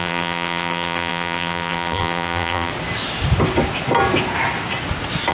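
A new front brake pad on a 2007 Dodge Magnum being fitted by hand into the caliper bracket against the rotor: a handful of light clicks and knocks, bunched around three and a half seconds in, the loudest about four seconds in.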